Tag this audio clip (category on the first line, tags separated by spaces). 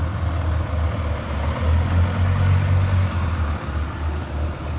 Sound effects > Vehicles
bus transportation